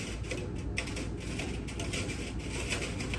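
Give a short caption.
Stainless steel surgical instruments, curved Kelly clamps, clinking and clicking against each other as they are handled and counted. The clicks come in irregular clusters.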